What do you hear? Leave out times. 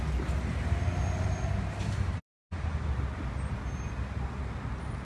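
Street traffic: cars passing, with a steady low rumble.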